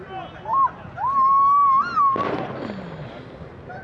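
A person's voice holds one long, high call for about a second, rising at the start and lifting again near the end. It breaks off in a sudden loud rush of noise about two and a half seconds in.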